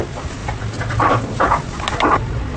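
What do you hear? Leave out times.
Small clicks, knocks and scrapes of hand tools and metal parts being handled while a brush cutter's engine is taken apart.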